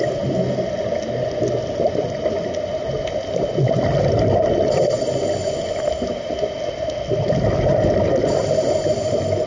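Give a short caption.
Scuba diver breathing through a regulator underwater.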